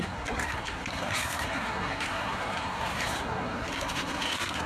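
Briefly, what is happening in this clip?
Steady noise of passing street traffic, with scattered knocks and rustles from the phone being handled and carried.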